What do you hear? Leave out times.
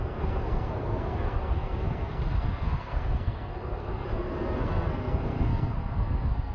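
Wind rushing over the microphone of a camera on a bicycle riding downhill at speed, with the road noise of the wheels. It makes a steady, loud low rumble, and the hiss swells a few times.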